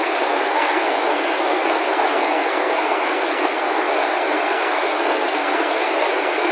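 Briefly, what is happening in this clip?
Shallow mountain stream rushing over rocks: a steady, even rush of water.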